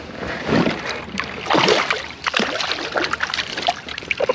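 A small hooked fish splashing and thrashing at the water's surface as it is reeled in to a kayak: a string of irregular sharp splashes, the loudest about two seconds in.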